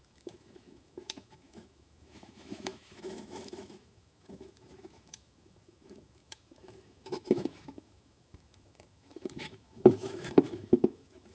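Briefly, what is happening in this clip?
Hollow 3D-printed plastic ukulele parts handled and fitted together by hand: scattered light knocks, taps and scraping of plastic against plastic.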